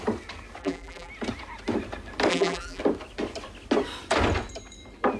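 Footsteps and knocks on wood, with a horse neighing in the street. About four seconds in, a door shuts with a heavy thump.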